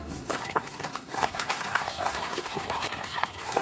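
Water sloshing and splashing in a plastic tub as a hand scrubs a mud-covered toy under the water, with many small splashes and knocks.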